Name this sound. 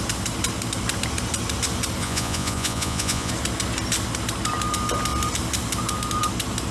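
wheel loader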